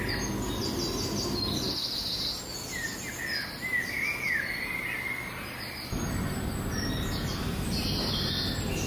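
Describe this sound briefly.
Small birds chirping and twittering in short bursts over a low steady background noise.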